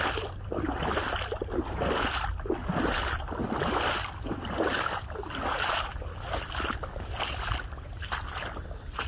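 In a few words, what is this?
footsteps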